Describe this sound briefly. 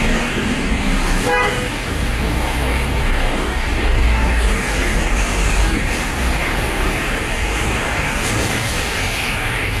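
Road traffic on a wet street: tyres on wet asphalt and engines passing.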